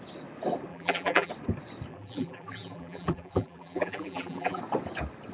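Knocks and clunks of fishing rods and gear being handled in a small boat, over a fast, regular high ticking and the wash of water against the hull.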